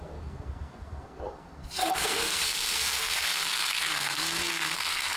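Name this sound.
frying food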